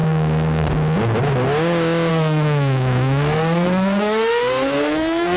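Yamaha R6 supersport motorcycle's inline-four engine heard onboard. It holds steady revs for about a second, dips and recovers, sags again around the middle, then rises steadily in pitch as the bike accelerates onto the track.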